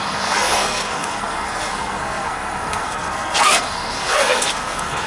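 Jacket zip being pulled up and down in a few quick strokes, each sweeping up or down in pitch. The sharpest stroke comes about three and a half seconds in, with another just after it.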